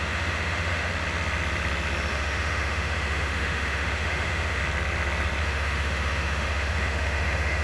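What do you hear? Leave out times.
Steady hum of the filming aircraft's motors and propellers, pitched with a deep low end.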